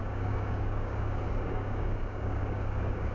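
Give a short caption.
Motorcycle riding along at road speed, heard from the rider: a steady rush of wind on the microphone over a constant low engine hum.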